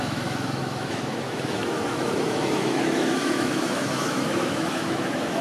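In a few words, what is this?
traffic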